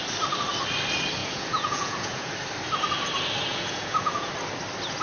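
Birds calling outdoors. One bird repeats a short call of a few quick falling notes about once every second, and other birds chirp higher, over a steady background hiss.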